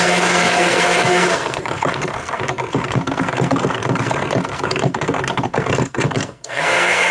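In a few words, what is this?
immersion blender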